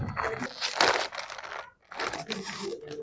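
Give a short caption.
Bag of Doritos Nacho Cheese chips crinkling and tearing as it is handled and opened.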